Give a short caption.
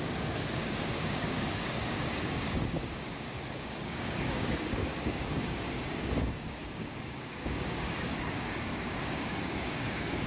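River water pouring through the open sluice gates of a dam and churning below them, a steady loud rush, with wind buffeting the microphone.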